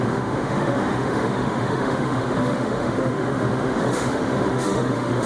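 R142 subway train standing at a station platform, with a steady, loud rumble from the train and station and a few short hisses in the last couple of seconds.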